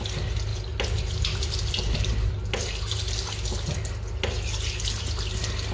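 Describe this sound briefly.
Water running from a chrome tap into an Armitage Shanks undercounter ceramic basin and down the drain. It starts suddenly at the outset and runs steadily, with a few very short breaks.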